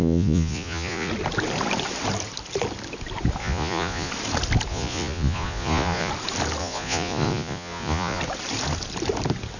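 Water splashing and dripping as a small boat is propelled by hand along a river, with irregular small clicks and knocks and no steady rhythm.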